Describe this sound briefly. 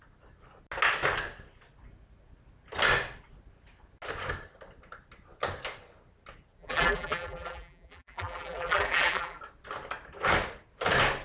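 Stiga rod table hockey game clattering: the metal rods are pushed, pulled and spun, rattling through the plastic board, with sharp knocks of the plastic figures and puck.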